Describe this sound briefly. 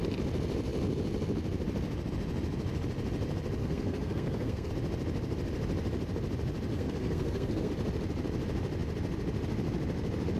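Helicopter in flight, heard on board: steady, loud rotor and engine noise mixed with wind rush, heaviest in the low end.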